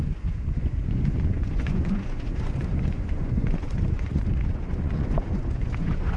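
Mountain bike riding down a rough trail: the tyres and bike rattle and knock irregularly over the bumpy ground, under a loud deep rumble of wind on the action camera's microphone.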